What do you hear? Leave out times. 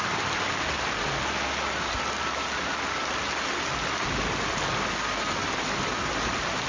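Steady rain falling on wet ground, an even hiss.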